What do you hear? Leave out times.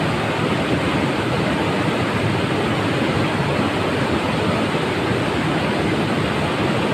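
Rushing river water flowing over rocks: a steady, unbroken rush.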